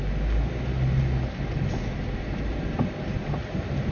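Low engine drone and road noise inside a moving car's cabin.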